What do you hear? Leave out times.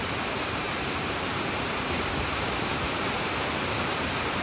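Heavy rain falling on a tin roof.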